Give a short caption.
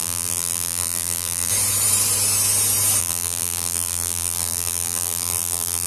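Front-loading washing machine running mid-wash.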